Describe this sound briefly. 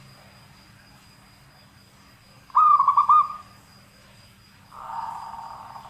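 Yellow-vented bulbul singing.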